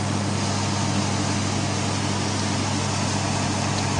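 Steady low mechanical hum with an even hiss over it. About four seconds in it steps up a little louder and a thin steady high tone joins in.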